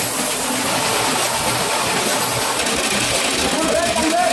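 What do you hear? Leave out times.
Metalworking machinery running steadily, with people talking over it.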